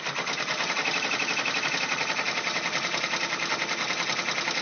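Brother PR655 multi-needle embroidery machine stitching at speed, its needle bar clattering in a rapid, even rhythm of stitches.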